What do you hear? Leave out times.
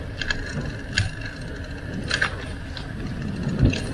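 Bicycle in motion.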